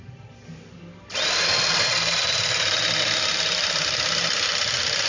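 Haupa battery-powered hydraulic crimping tool running its motor and pump to press a copper cable lug, starting about a second in. It makes a steady high whine that sinks slightly in pitch as it goes.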